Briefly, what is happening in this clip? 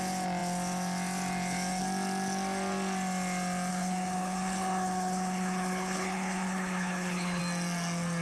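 A car doing a burnout: the engine revs up and down a few times.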